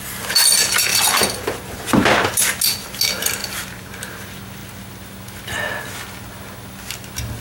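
A hand blade cutting and scraping through a linoleum floor tile: a burst of scratchy scraping and sharp clicks in the first half, with fainter scrapes later.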